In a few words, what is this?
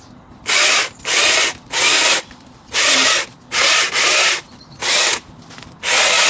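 hand tool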